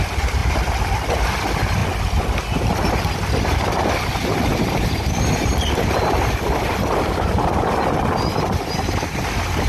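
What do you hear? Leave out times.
Small waves lapping and washing up onto a sandy lake shore.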